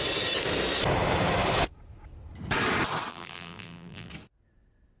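Glass light bulbs shattering, a long rush of breaking glass that cuts off suddenly just before two seconds in. A second burst of shattering starts abruptly near three seconds and fades out.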